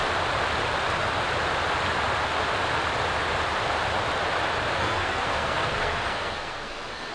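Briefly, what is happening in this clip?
Mountain stream rushing over rocks.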